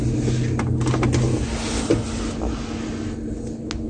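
Steady low hum inside a car's cabin with its systems running, with faint clicks and rustles and one sharp click near the end.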